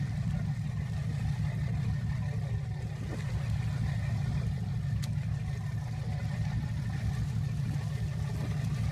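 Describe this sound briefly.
A fishing boat's engine running steadily underway, a loud low drone.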